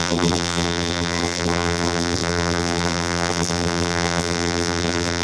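Inter City passenger train carriages rolling past close by: a steady rumble of steel wheels on the rails with a few faint clicks.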